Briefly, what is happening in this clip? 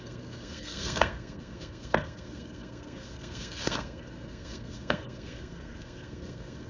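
Cotton sheet strips being hand-woven over and under the warp of a wooden frame loom for a rag rug: soft swishing and rustling as the fabric is pulled through.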